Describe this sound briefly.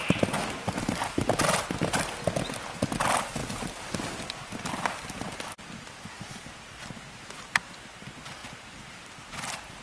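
Hoofbeats of two young Thoroughbred fillies cantering one behind the other on a dirt track, a rapid drumming of strikes.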